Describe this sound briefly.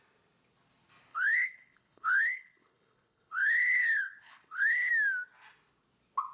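Lilac-crowned Amazon parrot whistling.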